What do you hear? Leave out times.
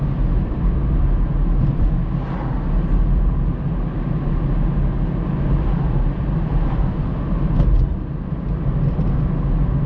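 A car's road and engine noise heard from inside the cabin while driving.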